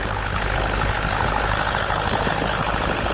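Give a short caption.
Toyota Land Cruiser Prado 150's engine running steadily.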